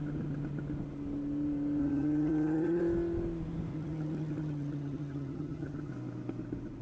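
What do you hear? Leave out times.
1992 Honda CB750 Seven Fifty's carbureted inline-four on the move, heard from the bike.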